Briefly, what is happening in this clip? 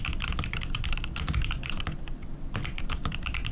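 Fast touch-typing on a Tofu 65 custom mechanical keyboard with linear Alpaca switches: a dense, clacky run of keystrokes.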